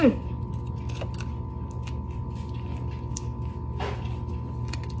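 Slime being handled and squished in the hands, making scattered small clicks and crackles over a steady low hum, with a short falling tone just after the start.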